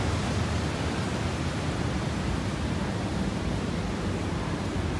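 Horseshoe Falls at Niagara, heard from the rock tunnels behind it: a loud, steady rushing of falling water, heaviest in the deep low end and without a break.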